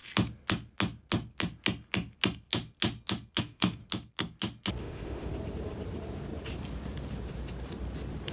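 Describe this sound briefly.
Light, sharp metal taps on a small sheet-metal part of an antique coffee grinder.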